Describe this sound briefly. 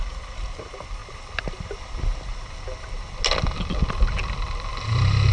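Underwater sound.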